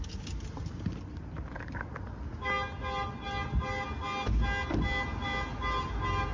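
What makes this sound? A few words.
street traffic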